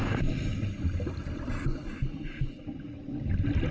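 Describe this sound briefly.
Scuba regulators exhaling underwater.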